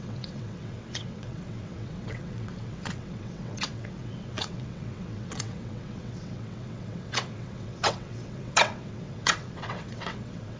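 Clear slime with eyeshadow mixed in, squeezed and poked by fingers: scattered sticky clicks and small air-bubble pops, with a few louder pops in the last few seconds, over a steady low hum.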